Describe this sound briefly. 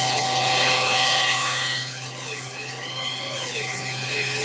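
Electric hand planer running and shaving the edge of a wooden board.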